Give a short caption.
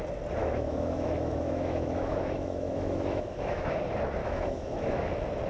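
Dirt bike engine running under way, its pitch rising and falling as the throttle opens and closes, with heavy wind buffeting the microphone.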